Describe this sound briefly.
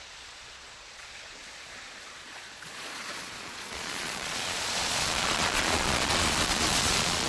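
Sea surf.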